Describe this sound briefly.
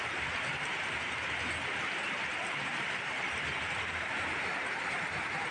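Heavy tropical downpour: a loud, steady, dense hiss of rain pelting a flooded street, with vehicles now and then churning through the floodwater.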